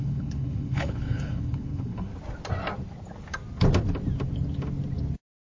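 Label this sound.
hum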